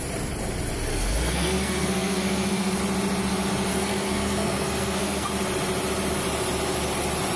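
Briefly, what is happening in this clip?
Heavy diesel engines of an asphalt finisher and a dump truck running.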